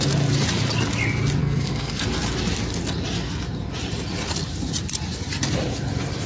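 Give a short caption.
Hands crushing and crumbling dry, dusty clods of earth: irregular crisp crackles and sharp snaps as the lumps break, with loose grains falling.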